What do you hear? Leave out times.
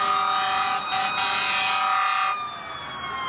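Emergency vehicle siren.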